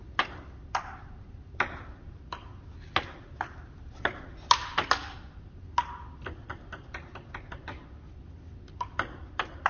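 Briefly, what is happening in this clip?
Table tennis rally: the ping-pong ball clicking sharply off the paddles and the table in quick back-and-forth exchanges.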